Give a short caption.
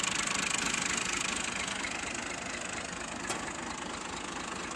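Diesel farm tractor engine running steadily, heard close up from behind the tractor, with an even low throb.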